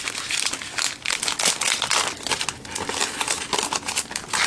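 Thin clear plastic packaging sleeve crinkling as it is handled and opened by hand: a dense run of irregular crackles, loudest about two seconds in.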